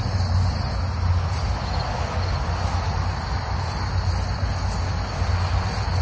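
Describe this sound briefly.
Steady high-pitched insect chorus from the grass field, over a constant low rumble.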